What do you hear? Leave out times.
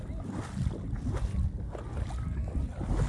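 Wind rumbling on the microphone over water sloshing and splashing around kayak paddles, with frequent short splashes or knocks.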